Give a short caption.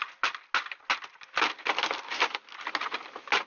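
Demolition of a mobile-home add-on room, sped up in a time-lapse: a rapid, dense clatter of knocks, cracks and rattles as vinyl siding, wall panels and framing are pried and broken off.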